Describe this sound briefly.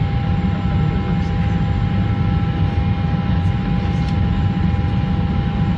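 Inside the cabin of a Boeing 737-400 taxiing: a steady low rumble from its CFM56 turbofan engines and airflow, with a few steady whining tones on top.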